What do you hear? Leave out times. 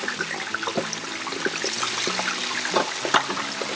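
Hot oil in a propane disc cooker sizzling and crackling as cold, pre-smoked chicken wings are lowered into it.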